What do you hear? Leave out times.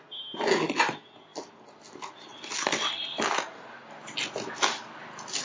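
Plastic shrink-wrap on a cardboard box being pierced with a screwdriver tip and peeled off by hand: irregular crinkling, crackling and scraping, with a couple of short squeaks.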